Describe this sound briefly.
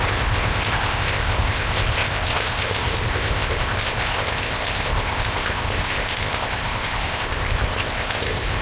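Steady rain falling, a dense even patter with many individual drops ticking through it, over a steady low rumble.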